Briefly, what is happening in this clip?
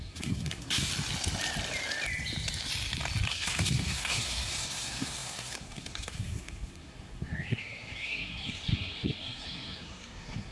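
Songbirds chirping throughout, with several sharp taps and handling sounds.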